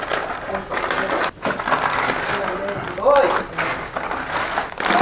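Thin plastic grocery bags rustling and crinkling as they are handled and unpacked, with a louder rustle about four and a half seconds in.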